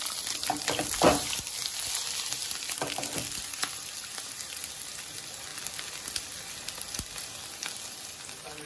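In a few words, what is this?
frying food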